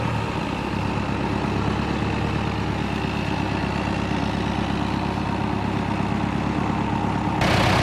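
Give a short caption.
Farm tractor engine running steadily while it drags a roped boat trailer out of soft beach sand.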